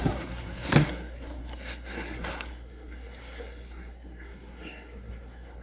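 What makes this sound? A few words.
plastic parts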